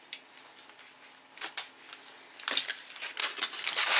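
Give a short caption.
A paper planner being handled on a table: scattered light clicks and taps.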